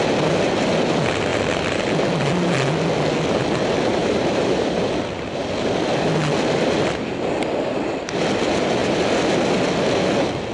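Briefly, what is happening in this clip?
Wind rushing over the microphone of a helmet-mounted camera on a bicycle at about 39 mph, a loud steady rush that dips briefly a few times.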